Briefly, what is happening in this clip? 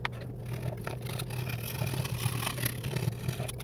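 Knife blade scraping cosmoline and old finish off a wooden Lee Enfield rifle stock in repeated uneven strokes.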